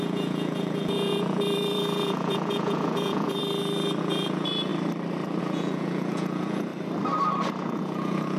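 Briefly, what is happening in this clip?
Vehicle horn honking over moving motorcycle and car traffic in a convoy.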